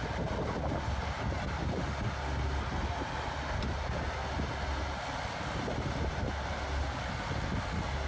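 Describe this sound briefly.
Lorry engine running steadily with a low rumble, driving the hydraulics of a truck-mounted loader crane as its brick grab is worked, with wind buffeting the microphone.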